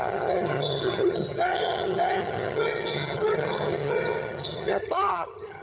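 A basketball being dribbled on a hardwood gym floor under a crowd's chatter, echoing in a large gym, with a few short rising-and-falling sneaker squeaks about five seconds in.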